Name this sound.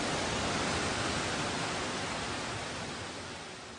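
waterfall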